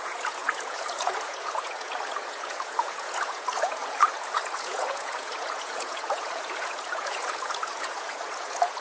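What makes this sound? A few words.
water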